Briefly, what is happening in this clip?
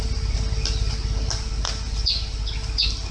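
A mouse squeaking in a few short, high chirps while a cat paws at it, over a steady low rumble, with a few light clicks.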